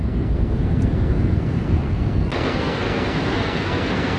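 Wind buffeting the microphone of a camera on a moving bicycle, a heavy low rumble; about two and a half seconds in it cuts abruptly to the steady, even rush of water pouring over Niagara Falls.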